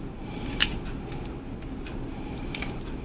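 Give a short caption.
Scattered small clicks and taps of a graphics card being handled in the hands, fingers against its metal I/O bracket and card body.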